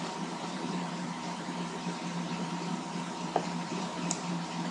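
Steady hiss and low hum of recording background noise, with a couple of faint clicks about three and four seconds in.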